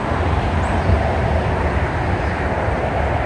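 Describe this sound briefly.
Steady rumble of vehicle noise with a low hum, swelling and fading slowly.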